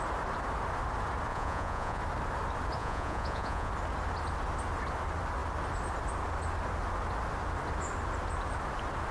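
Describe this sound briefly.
Steady outdoor background rumble and hiss, with a few faint, short, high bird chirps scattered through it.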